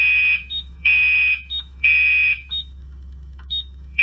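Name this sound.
fire alarm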